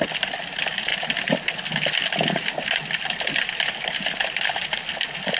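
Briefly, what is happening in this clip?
Underwater ambient crackle: a dense, continuous patter of tiny sharp clicks heard through an underwater camera on a rocky seabed.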